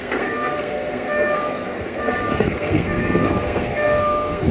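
A passenger train at a station, with a string of short, high-pitched tones repeating about two or three times a second over a low rumble. There are gusts of wind on the microphone in the second half.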